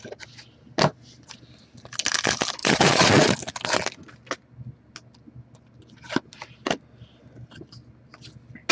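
Foil wrapper of an Upper Deck Artifacts hockey card pack torn open and crinkled by hand, a rush of tearing and crinkling about two seconds long in the middle. Before and after it come scattered light clicks and taps of cards being handled.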